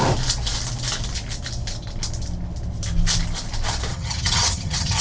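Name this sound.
card pack wrapper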